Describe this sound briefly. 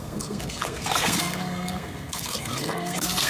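A hooked crappie splashing at the water's surface as it is reeled up beside the boat: a run of short, irregular splashes and flicks over a faint low hum.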